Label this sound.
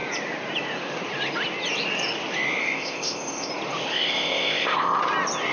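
birds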